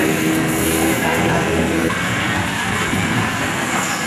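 Several people talking and greeting one another outdoors, over a steady low background rumble. A held steady tone sounds under the voices and stops about halfway through.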